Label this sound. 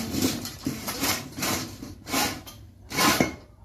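metal scraping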